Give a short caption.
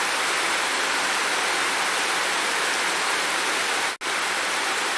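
Steady heavy rain pouring off a roof's edge, a dense even hiss.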